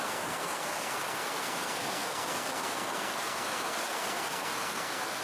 Scheveningen - zout water op Scheveningen